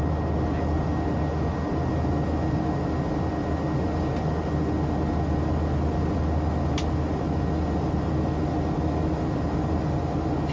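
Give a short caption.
Steady cabin noise of a jet airliner in its climb after takeoff: a loud, even drone of engines and airflow with a few constant hum tones.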